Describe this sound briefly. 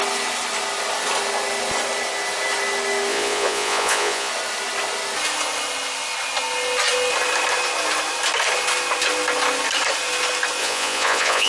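Thin wooden strips clicking and knocking against one another as they are handled and pressed together for gluing and clamping.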